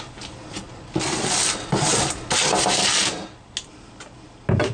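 A plastic scraper scraping roasted vegetables across a metal sheet pan into a saucepan in several rough strokes, with the vegetables sticking to the unlined pan. A few sharp knocks follow near the end.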